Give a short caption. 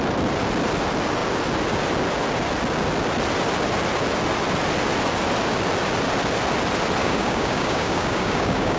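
Rush of freefall wind over the camera's microphone during a skydive: a steady, even noise with no breaks.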